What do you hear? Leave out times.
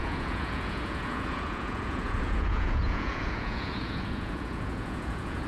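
Airbus A340-300 airliner's four jet engines running at low taxi power.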